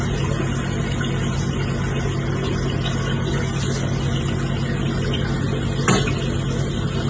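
Steady low mechanical hum with one sharp click about six seconds in.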